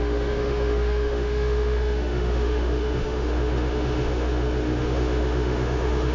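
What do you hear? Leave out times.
Motorboat engine speeding up.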